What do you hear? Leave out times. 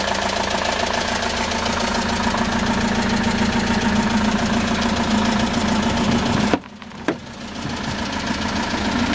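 Citroën Jumper's 2.2 HDi four-cylinder turbodiesel idling steadily.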